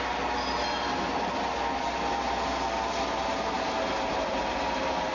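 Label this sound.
machinery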